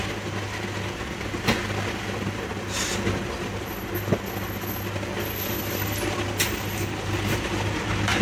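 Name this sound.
tweezers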